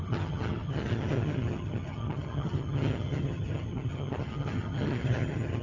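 Škoda 13T low-floor tram passing close by, its wheels rumbling and clattering on the rails with a string of short clicks as it goes.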